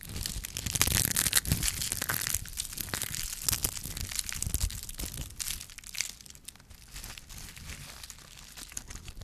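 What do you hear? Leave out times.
Hands crushing and breaking dry, crispy soap: stacked thin soap slices snapping and soap curls crumbling into flakes, a dense crackling crunch with several louder spells of crunching.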